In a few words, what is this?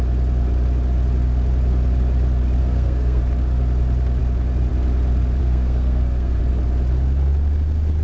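aircraft engine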